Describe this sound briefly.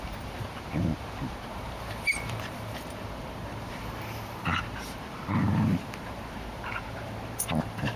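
A Samoyed and a Sheltie puppy in rough play, with short barks and yips.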